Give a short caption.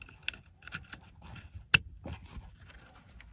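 Small plastic wiring connectors being handled and fitted to a steering-column multifunction switch: light clicking and scraping.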